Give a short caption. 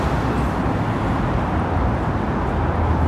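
City street traffic noise: steady road hum.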